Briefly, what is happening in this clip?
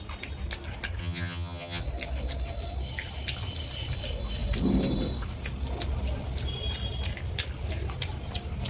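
Close-miked chewing of rice and mashed green-pea bhorta, with many quick, irregular wet mouth clicks and smacks, over a steady low hum.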